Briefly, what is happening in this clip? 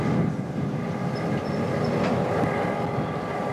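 SCT T class diesel locomotive T404 running steadily as it moves slowly while shunting wagons, its engine a constant drone, with a few sharp clicks and wind rumbling on the microphone.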